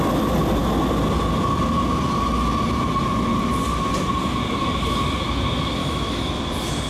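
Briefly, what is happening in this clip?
A one-car Muni Metro light rail train running through an underground station.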